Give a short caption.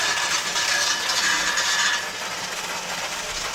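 Garden hose spraying water onto a metal grill, rinsing off oven cleaner.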